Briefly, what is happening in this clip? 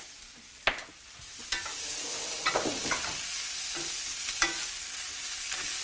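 Chopped vegetables frying and sizzling in a cast-iron skillet as they are stirred, with several short knocks and scrapes of the utensil against the pan.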